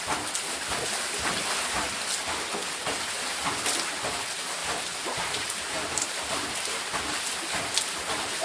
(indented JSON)
{
  "title": "Le Val, France - Moulin à huile",
  "date": "2016-12-07 09:30:00",
  "description": "la roue du moulin à huile a été commandée le 18 septembre 1720 au sieur Buffe\nla roue était actionnée par un canal conduisant les eaux de la source des Trege\nThe wheel of the oil mill was ordered on 18 September 1720 to Sieur Buffe\nThe wheel was operated by a canal leading the waters of the Trege source",
  "latitude": "43.44",
  "longitude": "6.07",
  "altitude": "240",
  "timezone": "GMT+1"
}